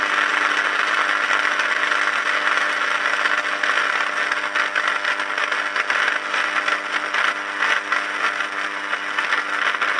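A high-voltage arc from two series-connected microwave oven transformers burns inside an overvolted cooker switch and socket. It makes a loud, steady mains-frequency buzz with a dense crackling hiss over it, as the socket arcs and catches fire.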